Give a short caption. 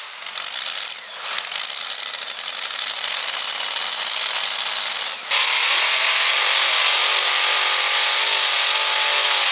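Supercharged engines of pulling trucks at full throttle hauling a sled, the pitch wavering as engine speed rises and falls under load.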